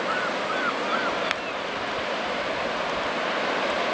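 Steady hiss of sea waves breaking on the shore. A small bird gives a quick run of short, rising-and-falling chirps during the first second or so, and there is a single sharp click about one and a half seconds in.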